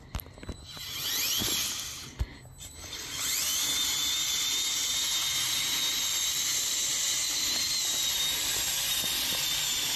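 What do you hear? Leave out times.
Electric drive motors and gear train of a Lego Technic 6x6 RC crawler whining under load as it drives, the pitch wavering up and down with speed.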